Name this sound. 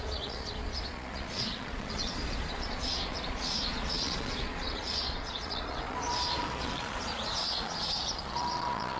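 bird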